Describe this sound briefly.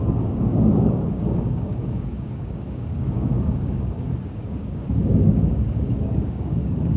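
Thunder rumbling almost without a break, swelling and fading in several long rolls.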